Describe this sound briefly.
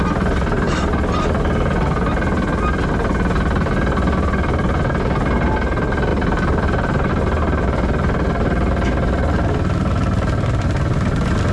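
Shrimp trawler's diesel engine running steadily under way, a loud low drone with a rattly, knocking edge on deck.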